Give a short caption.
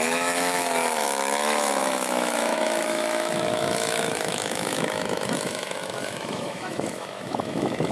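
Engine and propeller of a radio-controlled Extra 330 SC aerobatic model plane in flight, its pitch rising and falling continuously as it manoeuvres.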